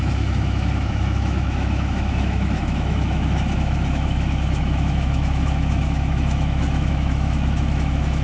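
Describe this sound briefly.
John Deere tractor's diesel engine running steadily as it pulls a working Bharat round baler.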